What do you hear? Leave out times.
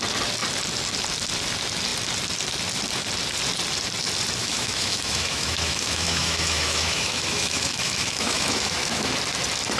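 Steak, onions and beans sizzling faintly in a black pan over a wood fire, with a steady crackling hiss and now and then a sharp click of a metal spoon against the pan.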